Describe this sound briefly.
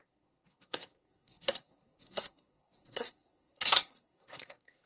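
Chef's knife slicing a raw sweet potato into thick rounds on a wooden cutting board.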